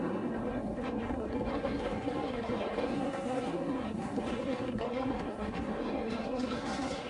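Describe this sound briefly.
Motorboat engine running steadily under way, with wind on the microphone.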